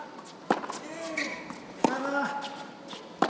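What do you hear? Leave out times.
Tennis rally on an indoor hard court.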